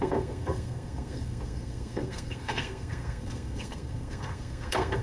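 Scattered light clicks and knocks from the presser-foot clamp of an HFS heavy-duty guillotine paper cutter being turned by hand, with one louder knock about four and a half seconds in. The clamp is being turned the wrong way, so it is not tightening down on the paper stack.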